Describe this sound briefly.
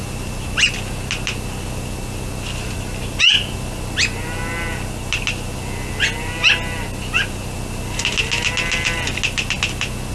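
Birds calling in a fight at a long-eared owl nest that magpies are attacking: sharp, harsh single calls that drop in pitch, scattered throughout.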